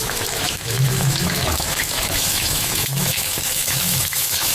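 Four eggs frying in hot oil in a pan, sizzling with a steady crackle and spitting.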